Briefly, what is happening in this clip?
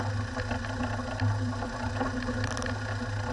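Four-wheel-drive vehicle's engine running steadily at low speed on a rough gravel track, with occasional knocks and rattles as it jolts over rocks.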